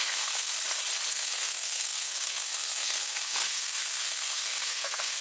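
Potato and brinjal pieces, coated in salt and turmeric, sizzling in hot oil with panch phoron: a steady, even hiss of frying.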